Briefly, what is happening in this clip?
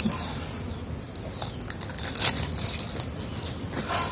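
Light handling rustles and crackles.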